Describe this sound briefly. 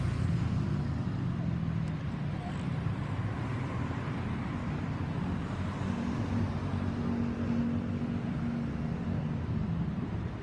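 Airbus A320's CFM56 turbofan engines passing overhead on climb-out.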